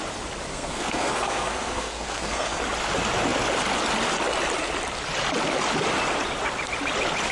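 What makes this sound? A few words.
ocean waves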